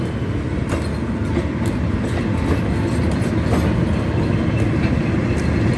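State Railway of Thailand passenger coaches rolling past: a steady rumble of wheels on rail, with scattered sharp clicks as the wheels pass over rail joints.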